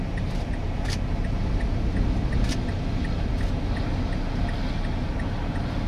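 Steady low rumble and hiss inside a vehicle, with a few sharp taps of raindrops striking the windshield.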